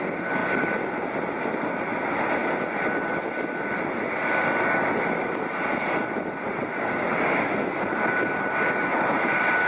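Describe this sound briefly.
A Boeing 777-200ER's twin General Electric GE90 turbofans running at taxi power.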